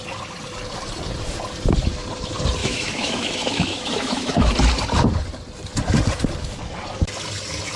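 Lake water lapping and trickling against a pontoon boat, with several dull knocks and bumps on the boat, the loudest a pair near the middle.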